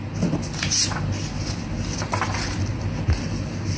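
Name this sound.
paper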